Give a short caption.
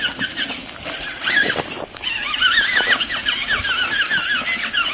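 Traxxas Rustler XL-5 RC buggy's brushed electric motor and gears whining in quick rising and falling glides as the throttle is worked, over a rough rustling noise.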